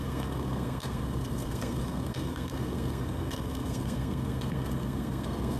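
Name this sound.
food handling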